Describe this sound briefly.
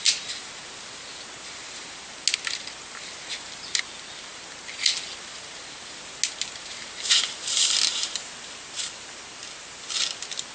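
Birch bark being peeled off a tree trunk by hand: bursts of papery tearing and crackling.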